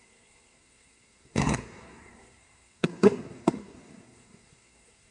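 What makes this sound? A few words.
firework cake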